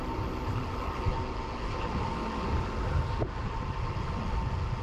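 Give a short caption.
Wind rushing over the microphone of a road bike descending at speed.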